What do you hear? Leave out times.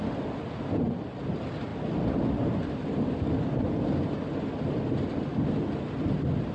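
Steady rain falling during a thunderstorm.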